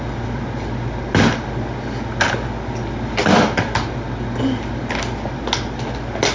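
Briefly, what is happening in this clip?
Plastic water bottle knocking and clattering on a tile floor as it is dropped, kicked and flipped: a string of sharp clacks.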